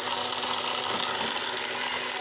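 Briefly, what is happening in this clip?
Electric mixer-grinder running steadily at full speed, its blades chopping a dry mix of millet, wheat, rice, chickpeas and beans into coarse pieces.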